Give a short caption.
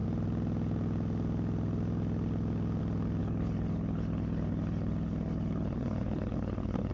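Triumph Scrambler 1200 XC's parallel-twin engine, heard raw from the rider's seat.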